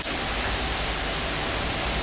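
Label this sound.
computer clicks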